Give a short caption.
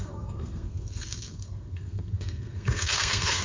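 Small plastic cup of glitter handled and tipped out over a tray of slime.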